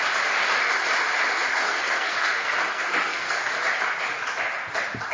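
Audience applauding in a lecture hall, a dense steady clapping that thins out near the end.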